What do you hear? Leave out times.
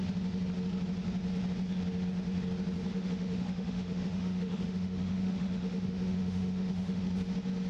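Steady mechanical drone at constant speed, holding a low hum and a higher tone without change.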